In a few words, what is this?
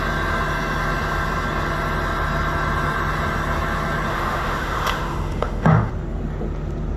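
heat gun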